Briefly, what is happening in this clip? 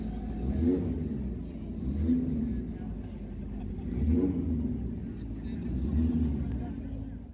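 Formula 1 car engines running in a paddock garage.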